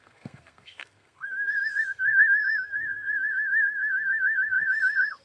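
A loud warbling whistle: one held note about four seconds long, wobbling quickly and evenly in pitch, that starts about a second in and cuts off sharply. A few short, high bird chirps sound around it.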